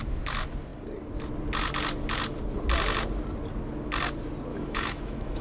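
Press photographers' camera shutters clicking at irregular intervals, with a longer rapid burst about three seconds in, over a faint steady room hum.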